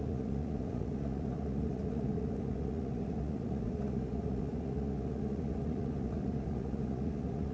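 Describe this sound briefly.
Steady road and engine noise of a car cruising at an even speed, heard inside the cabin: a constant hum, with a couple of faint brief knocks from the road.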